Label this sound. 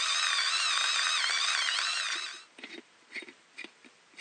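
coffee grinder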